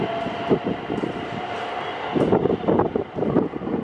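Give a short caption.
JR West 227 series electric train accelerating away from a station.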